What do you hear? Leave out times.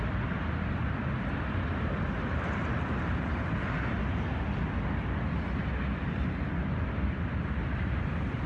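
Steady outdoor noise of road traffic with wind rumbling on the microphone.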